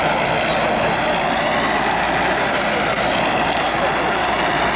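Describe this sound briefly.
Mi-8-type military helicopter flying low overhead: steady, loud turbine and rotor noise with no breaks.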